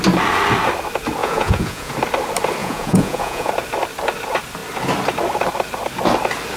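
Footsteps and scattered small knocks and rustles of a person moving through a cluttered room, with one sharp knock about two and a half seconds in.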